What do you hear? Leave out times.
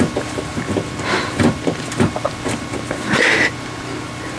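Empty plastic water bottles being knocked about and crinkled by a playing ferret.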